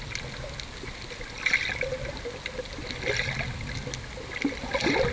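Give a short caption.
Water sloshing and splashing around a waterproof action camera as a surfer paddles on his board, the sound muffled whenever the camera dips under.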